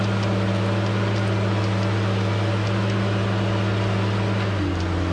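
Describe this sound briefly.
Diesel engine of a John Deere logging machine working under varying load.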